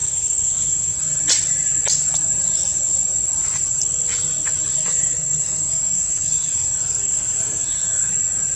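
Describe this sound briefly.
Steady high-pitched insect drone, unbroken throughout.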